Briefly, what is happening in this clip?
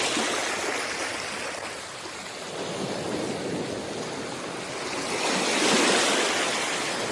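Sea waves washing onto a beach.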